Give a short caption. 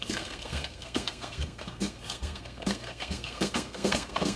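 Small cardboard pie box being pried and torn open by hand: scattered crinkles, scrapes and small knocks.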